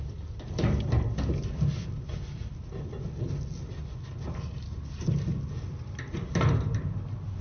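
Small screwdriver scraping and clicking against the metal push-on keeper on a dryer drum support roller's shaft as it is pried up, with a few light clicks at irregular moments over a low handling rumble.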